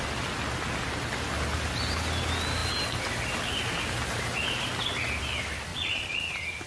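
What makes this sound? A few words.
rain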